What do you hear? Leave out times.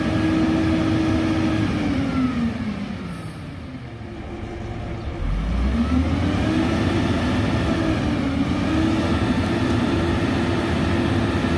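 Old Peterbilt 310 garbage truck's diesel engine revving high while stopped.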